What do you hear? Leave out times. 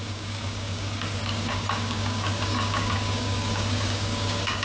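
Shrimp and sliced onion sizzling steadily in a nonstick wok over high heat.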